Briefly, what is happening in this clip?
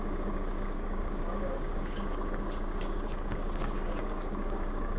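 Mercedes-Benz Citaro Facelift city bus's rear-mounted engine idling steadily while the bus stands at a stop, with a few faint clicks now and then.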